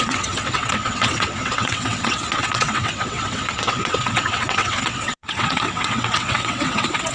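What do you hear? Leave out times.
Light rain: scattered drops ticking irregularly on the water and nearby surfaces, over a faint steady high hum.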